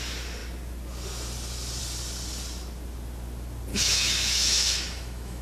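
A martial artist's forceful hissing breaths during a slow kung fu form: three long exhalations, the loudest about four seconds in and lasting about a second. A steady low mains hum runs underneath.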